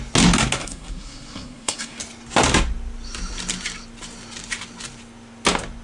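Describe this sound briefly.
Scattered light clicks and knocks of objects being handled and set down on a desk.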